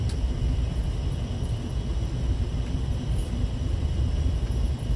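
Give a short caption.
Steady low machinery rumble with a faint constant hum, and a few light clicks of small parts being handled and fitted together.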